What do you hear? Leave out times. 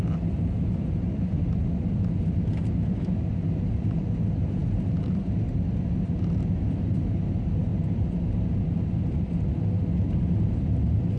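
Steady low rumble of an airliner's engines and rushing air heard inside the passenger cabin on final approach, with a faint steady hum above it.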